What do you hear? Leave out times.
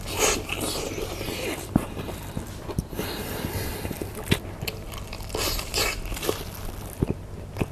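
Close-miked biting and chewing of sauced Korean fried chicken (yangnyeom).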